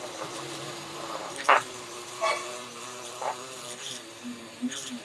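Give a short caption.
A small electric drill runs with a fine bit, boring through the crimped metal pin of a two-pin fluorescent lamp's plastic base. It makes a thin buzz that wavers in pitch as the bit loads up.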